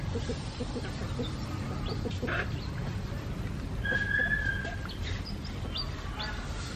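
Birds chirping, with a clear whistled note about three and a half seconds in, over soft hen clucking and a steady low background rumble.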